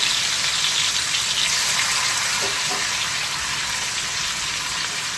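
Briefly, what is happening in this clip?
Diced raw chicken sizzling as it fries in hot oil in a wok.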